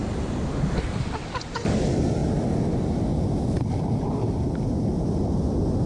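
Surf washing up a sandy shore with wind buffeting the microphone, a dense rushing noise that grows louder and steadier about two seconds in.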